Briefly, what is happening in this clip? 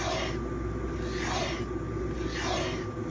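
Magnacut knife blade being stropped on a leather strop loaded with 1-micron diamond compound.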